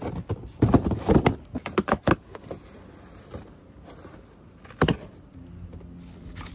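Cardboard box being opened and its contents handled: a quick run of knocks and scrapes in the first two and a half seconds, then one sharp knock about five seconds in.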